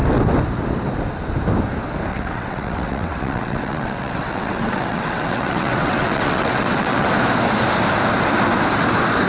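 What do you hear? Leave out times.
Floodwater rushing through a fully open sluice gate and churning down a concrete outfall channel.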